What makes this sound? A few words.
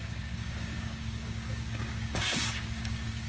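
blowgun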